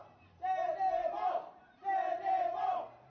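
Loud shouting voices: drawn-out yells one after another, roughly every second and a half, each sliding down in pitch at its end, with short quieter gaps between.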